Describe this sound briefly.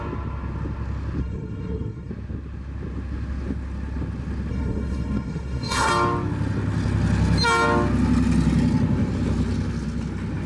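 EMD GR12 diesel locomotive passing close.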